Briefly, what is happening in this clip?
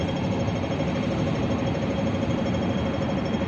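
Steady street ambience beside a road with passing traffic, an even noise with a faint steady hum running through it.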